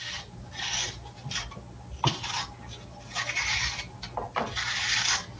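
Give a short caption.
A small kitchen knife peeling and slicing an apple held in the hand, heard as a series of faint rasping strokes with a few light clicks.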